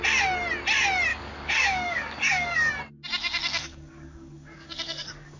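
A black-backed jackal calling in a run of short falling yelps, about four in quick succession. After an abrupt cut, a goat bleats twice with a wavering bleat.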